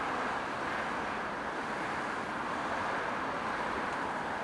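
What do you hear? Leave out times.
Steady road traffic on a multi-lane city street: cars passing, their tyre and engine noise swelling and fading as they go by.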